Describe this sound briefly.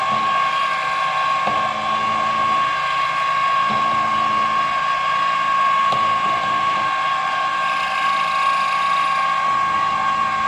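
A small milling machine's spindle starts up abruptly and runs with a steady high whine while a small end mill drills an angled steam hole through a model steam whistle part.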